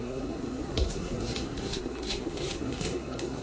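Light metallic ticks, two or three a second, as a small Torx precision screwdriver turns a screw out of a folding knife's handle, with a soft knock about half a second in.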